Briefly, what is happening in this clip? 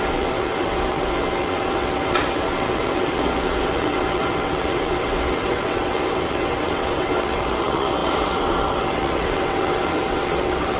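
Large electric motor running steadily, a constant hum with a steady whine over it.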